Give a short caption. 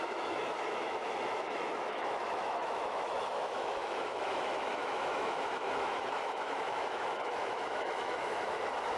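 Freight train of double-deck car-carrier wagons rolling past close by: a loud, steady rush of steel wheels on the rails.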